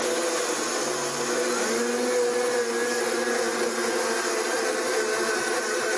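Blendtec high-power blender running loud and steady, grinding rolled oats into flour. Its motor whine steps up slightly in pitch about one and a half seconds in.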